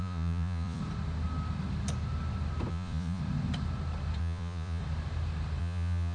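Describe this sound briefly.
Tractor engine running steadily with a low hum, with a few light knocks now and then.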